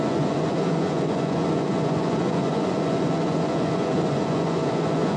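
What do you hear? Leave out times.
Steady cabin drone of a Cessna P210R in cruise flight: its engine and the airflow, with a few faint steady tones.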